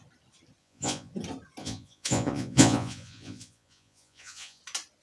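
A metal spoon pressing and scraping turnip-and-honey pulp in a plastic tea strainer set on a glass, giving short clicks and knocks in a few separate clusters, the loudest about three seconds in.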